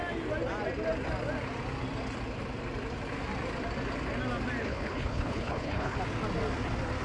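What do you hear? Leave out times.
A bus engine running steadily close by, under the talk of a crowd.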